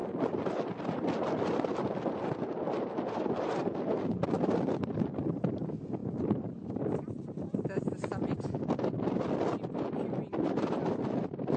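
Loud, gusty wind buffeting the camera microphone, an uneven rough noise that swells and dips throughout.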